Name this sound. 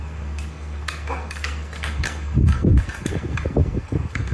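tabletop handling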